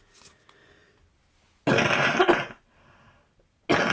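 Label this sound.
cough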